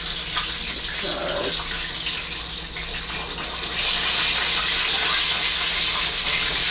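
Chicken frying in hot oil, a steady sizzle that grows louder about three and a half seconds in.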